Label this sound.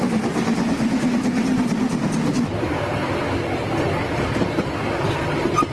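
steam locomotive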